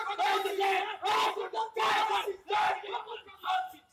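Several men shouting loudly in quick repeated outbursts during a staged fight, overlapping one another. The shouts thin out and stop near the end.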